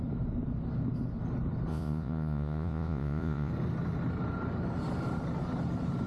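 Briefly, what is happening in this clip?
A vehicle driving over a gravel and dirt road: the steady low rumble of its engine and tyres.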